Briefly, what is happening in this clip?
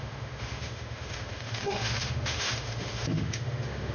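Handling noise of a wireless microphone set: irregular clicks and knocks of small hard objects being picked up and set down, over a steady low hum.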